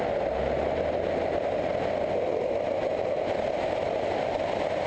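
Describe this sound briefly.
Motorcycle riding at a steady cruise: an even rush of wind and engine noise on the onboard microphone, with a low engine drone that comes and goes.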